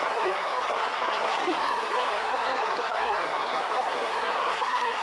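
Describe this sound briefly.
Creek water running, a steady even rush.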